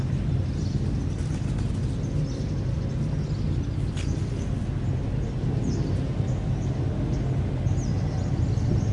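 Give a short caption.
Outdoor ambience: a steady low hum with scattered short high-pitched chirps and a few faint clicks.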